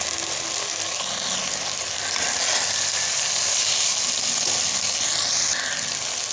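Rice, green peas and whole spices sizzling as they fry in an aluminium pressure cooker, stirred with a metal slotted spoon. The sizzle swells for a few seconds in the middle while the mixture is turned over, with a few light clicks.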